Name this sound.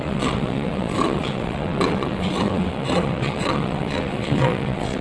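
scissors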